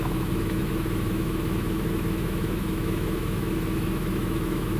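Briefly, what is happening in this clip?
Toyota Yaris engine idling steadily, heard as a low, even hum from inside the cabin.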